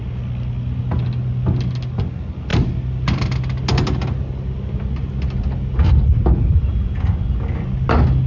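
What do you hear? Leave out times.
Footsteps on the loose walkway planks of a wood-and-steel railway viaduct, the boards knocking and clacking irregularly under each step. A low steady hum runs underneath.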